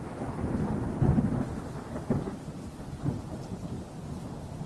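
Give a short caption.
A close thunderclap.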